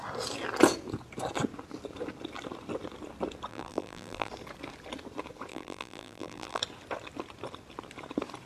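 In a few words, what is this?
chewing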